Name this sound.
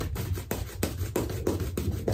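shaving brush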